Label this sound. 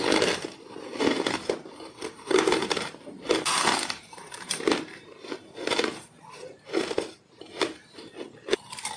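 ice eating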